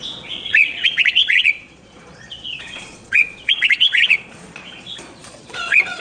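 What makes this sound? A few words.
bulbul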